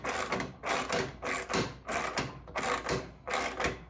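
Socket ratchet clicking in a steady back-and-forth rhythm, about two strokes a second, as it runs a 13 mm nylon lock nut down onto its bolt.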